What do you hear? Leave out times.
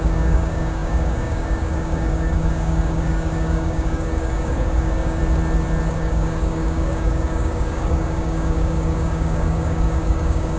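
Steady cabin noise of an airliner climbing after takeoff.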